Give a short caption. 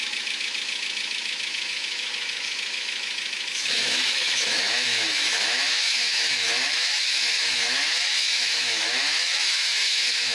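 Renault Clio 1.2 Energy four-cylinder engine, run with no oil and no coolant and already knocking, running steadily.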